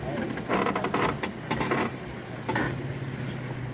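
Toyota FJ Cruiser's V6 engine running low and steady as the truck creeps over rock ledges, with a short burst of crunching and clicks about a second in.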